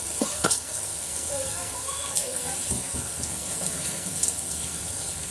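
Onion bhajias deep-frying in hot oil: a steady sizzle, with a few louder pops at about 0.6, 2 and 4 seconds in.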